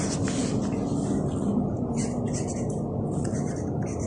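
Pencil lead scratching on lined paper while writing in cursive, a run of short strokes with brief pauses.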